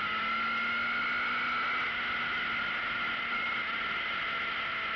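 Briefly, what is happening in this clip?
Onboard sound of a Yamaha XJR motorcycle's air-cooled inline-four running at steady road speed.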